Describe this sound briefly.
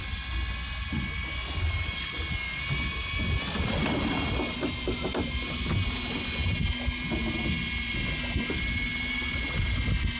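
Electric fishing reel's motor whining steadily as it winds in a hooked fish against a deeply bent rod.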